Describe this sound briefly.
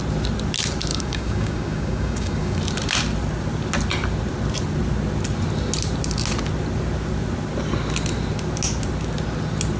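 Close-up eating sounds: chewing, with scattered sharp clicks and cracks as snow crab legs are broken apart and picked by hand. A faint low hum sits under it.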